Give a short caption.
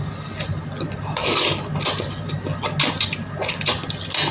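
Eating sounds of a person having instant cup noodles: chewing and mouth noises, with scattered clinks and knocks of a glass and dishes on the table.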